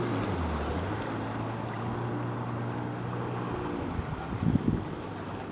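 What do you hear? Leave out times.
Jet ski engine running at low speed, pushing slowly through the water.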